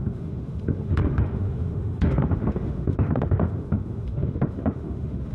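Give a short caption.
Aerial firework shells bursting in quick, irregular succession: many booms over a continuous low rumble.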